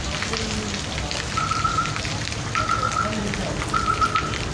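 Steady rain falling on wet ground, with many scattered drop ticks. A short high trill repeats three times, a little over a second apart.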